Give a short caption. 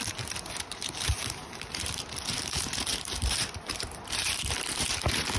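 White plastic courier bag crinkling as it is cut with scissors and pulled open by hand, with a few sharp clicks.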